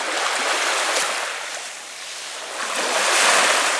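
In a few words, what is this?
sea waves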